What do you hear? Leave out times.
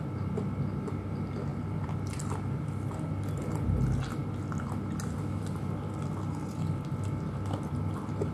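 A person chewing and biting chicken and rice eaten by hand, with small scattered clicks and smacks close to the microphone, over a steady low hum.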